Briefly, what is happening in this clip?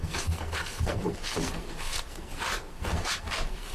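Rustling and scraping of a long wig being pressed into place and combed on a man's head: a string of short, irregular brushing sounds.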